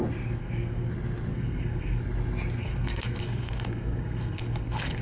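A steady low hum with a few soft clicks and rustles of trading cards and plastic card sleeves being handled, mostly around three to four seconds in and once more near the end.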